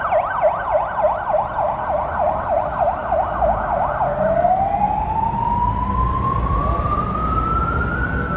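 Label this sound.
siren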